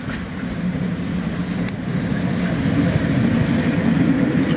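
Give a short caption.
A passenger train hauled by an EU07 electric locomotive pulling into the station and rolling close past.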